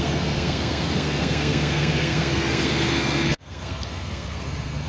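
A vehicle engine hums steadily close by over the hiss of traffic on the flooded road. About three and a half seconds in the sound cuts off abruptly, and only a quieter, even traffic hiss is left.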